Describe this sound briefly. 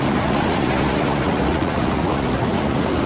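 Lidder river gushing over and around boulders in shallow rapids: a steady, unbroken rush of white water.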